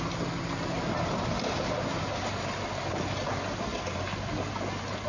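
Heavy diesel earthmoving machinery running steadily, with a sharp knock about a second in.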